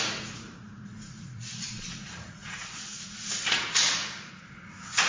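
Pages of a thick book being leafed through quickly, three bursts of paper rustling as handfuls of pages flip over.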